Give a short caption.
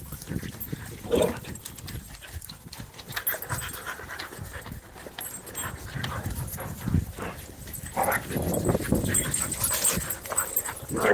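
Several dogs milling together.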